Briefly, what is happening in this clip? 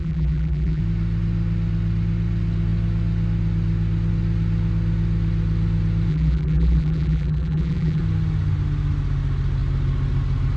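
Oliver 1850 tractor engine running steadily as the tractor approaches, growing gradually louder.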